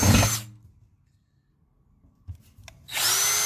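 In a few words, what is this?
cordless drill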